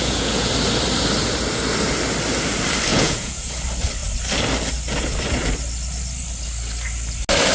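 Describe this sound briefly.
Steady outdoor hiss of air and leaves.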